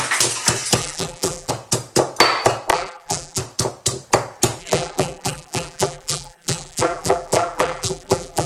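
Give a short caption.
Stone pestle pounding chillies and garlic in a stone mortar for a Thai chili sauce.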